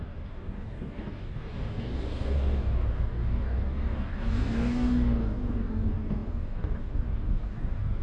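Steady road and engine noise from a moving car, with two other vehicles passing close by, their pitch falling as they go; the second pass, about four and a half seconds in, is the louder.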